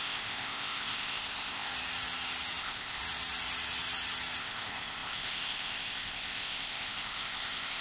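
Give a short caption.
Pressure-washer wand spraying a high-pressure jet of water onto carpeted car floor mats: a steady hiss of spray.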